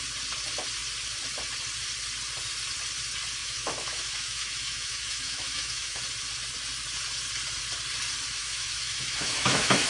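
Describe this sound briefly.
Butter sizzling steadily in a hot frying pan.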